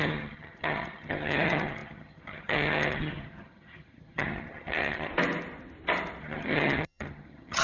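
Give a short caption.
Repeated plastic clicks and knocks of a Nerf foam-dart blaster being handled and primed.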